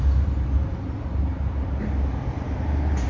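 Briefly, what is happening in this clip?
Road traffic passing, with a few cars swelling up and fading away, over a steady low rumble.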